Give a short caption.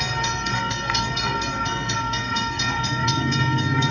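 A railroad grade-crossing bell rings steadily and rapidly throughout.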